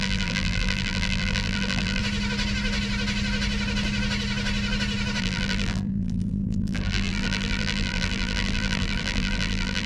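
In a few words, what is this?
car starter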